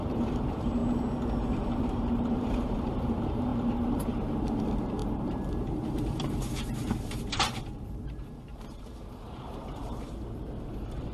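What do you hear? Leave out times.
Road noise of a car driving, heard from inside the cabin.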